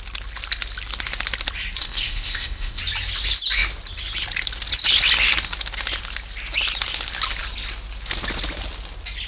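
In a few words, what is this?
starling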